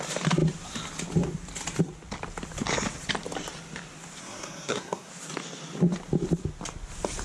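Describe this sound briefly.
Footsteps of a hiker stepping carefully down an icy, slushy trail: a series of uneven crunches.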